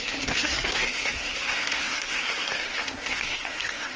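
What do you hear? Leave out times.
Mountain bike descending a rough dirt trail: tyres running over dirt and rock, with frequent rattles and knocks from the bike and wind rumbling on the microphone.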